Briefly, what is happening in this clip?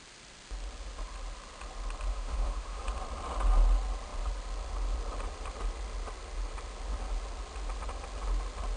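Rumble from a camera riding along on a board rolling down an asphalt street: road and wheel vibration, with wind buffeting the microphone.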